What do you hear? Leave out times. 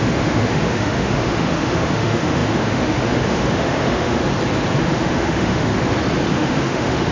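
A steady, even rushing noise that does not change.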